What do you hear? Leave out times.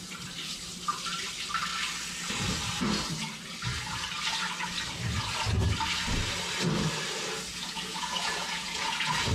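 Kitchen tap running into a sink while parboiled pig trotters are rinsed by hand, with scattered knocks and clatters of a metal pot.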